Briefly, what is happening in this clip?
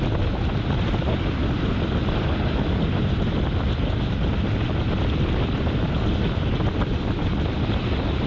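Motorcycle engine running steadily on the move, with heavy wind noise on the microphone.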